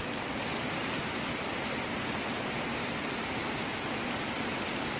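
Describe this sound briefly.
Steady rain falling on grass, trees and open ground: a continuous even hiss.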